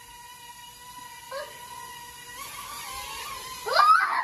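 Small toy UFO drone's propellers whining at a steady pitch. Near the end, a young girl gives loud, excited squeals that rise in pitch.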